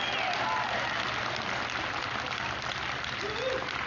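Audience applauding: many hands clapping in a dense patter that eases slightly toward the end.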